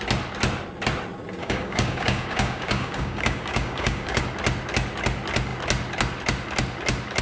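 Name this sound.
power hammer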